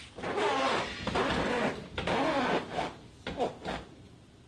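Electric power steering motor on a HISUN 750 UTV whining as the steering is turned for calibration, its pitch rising and falling in several bursts and ending about four seconds in.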